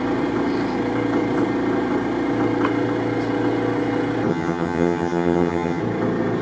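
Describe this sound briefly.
Steady machine hum made of several held low tones.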